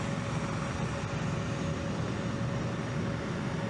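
Steady engine noise with a constant tone running through it, typical of flightline machinery running.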